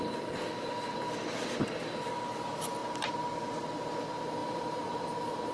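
A steady mechanical hum with a thin high whine running through it, and two small clicks about one and a half and two and a half seconds in.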